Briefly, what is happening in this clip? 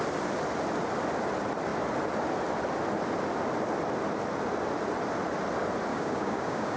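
Shallow river rapids rushing over stones: a steady, loud rush of water.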